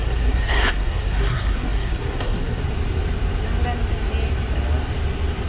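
Steady low rumble of a car's engine and tyres heard from inside the cabin as the car rolls slowly, with a short vocal sound about a second in.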